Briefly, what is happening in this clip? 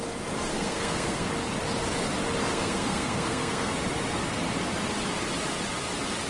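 Ocean waves and surf washing steadily.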